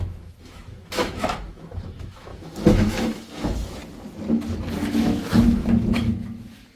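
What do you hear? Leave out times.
Hand work on a stone or tile floor being laid.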